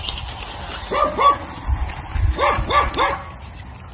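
A dog barking in short runs: two barks, then three quick barks about a third of a second apart.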